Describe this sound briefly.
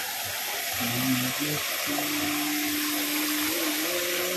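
A kitchen tap spraying into a water-filled stainless steel sink while a rubber plunger is pumped up and down on the drain with quick repeated strokes and splashing, to clear a blocked drain.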